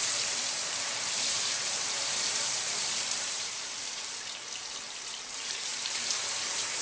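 Shower running: an even spray of water falling, dipping slightly in loudness about halfway through.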